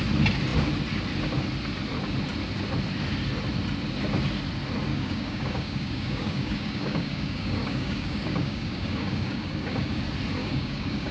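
Steady running noise of a vehicle driving through rain: engine hum and the hiss of rain and wet road. A louder low rumble swells near the start and fades.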